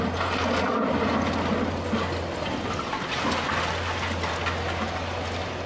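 Hydraulic crusher of a demolition excavator breaking into a concrete building: concrete cracking and rubble crashing down, loudest about a second in, then a fainter crumbling rattle of falling debris. A steady low hum runs underneath.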